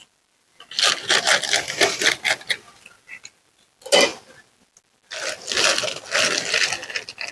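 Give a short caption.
Plastic pouch of brownie mix being torn open and crinkled by hand, in several bursts of rustling with short pauses between them.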